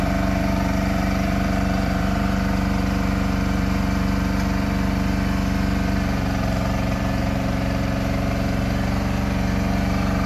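An engine running steadily at idle, its note shifting slightly about six seconds in.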